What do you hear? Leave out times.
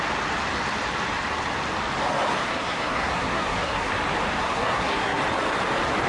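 Freeway traffic on a snow-covered road: a steady rush of tyres and engines.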